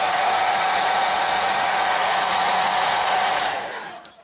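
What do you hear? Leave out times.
Handheld hair dryer clicked on, its motor whine rising as it spins up into a steady rush of air with a clear whine.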